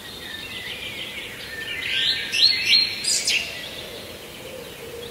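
Wild birds calling: a few quick rising chirps about one and a half to three seconds in, over a faint steady background hiss.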